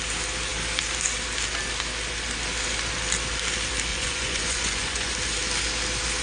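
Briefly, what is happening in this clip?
Steak, potatoes and peppers frying in a cast-iron skillet on a propane camp stove: a steady sizzle, with a few faint clicks as the food is turned with metal tongs.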